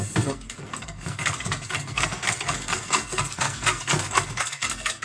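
Eggs, milk, sugar and salt being beaten together in a bowl for blini batter: a rapid, rhythmic clatter.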